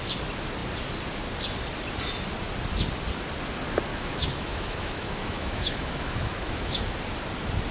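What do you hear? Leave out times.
Outdoor ambience.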